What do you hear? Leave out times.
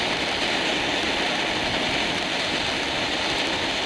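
"Summer Time" ground fountain firework spraying sparks with a steady hiss and crackle.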